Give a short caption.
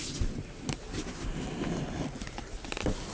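Cardboard mystery box being handled and pulled open.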